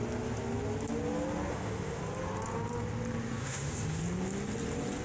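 Several motorcycle engines from a passing procession of motorbikes, revving with overlapping rises and falls in pitch. Two brief clicks sound over them, about a second in and just before the four-second mark.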